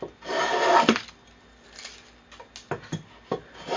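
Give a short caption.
Shoulder plane cutting the starting groove of a rabbet along the edge of a wooden board.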